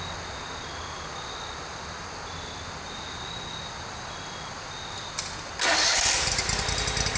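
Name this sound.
lawn mower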